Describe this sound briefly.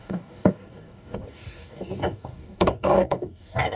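Heavy red battery power cable being handled and worked into place by hand: a run of irregular knocks, rubs and scuffs against the car body.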